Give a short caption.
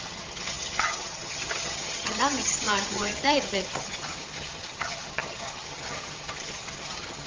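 Chopped onion, green capsicum and garlic sizzling as they fry in a nonstick kadai, stirred with a spatula that ticks against the pan now and then.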